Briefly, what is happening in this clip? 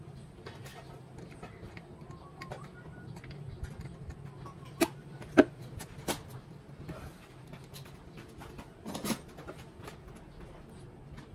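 Small metal parts clinking against each other on a bare engine block as the crankshaft bearing-cap bolts are handled.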